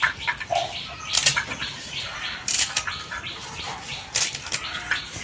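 Fresh leafy stems snapped by hand into short pieces: a handful of crisp snaps, roughly a second or so apart.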